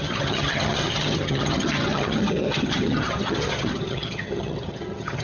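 Water splashing and sloshing in a twin-tub washing machine's tub as a wet carpet is worked by hand during rinsing.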